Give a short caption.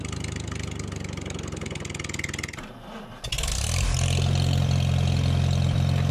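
Engine sound running steadily, dubbed over the unpowered toy tractors.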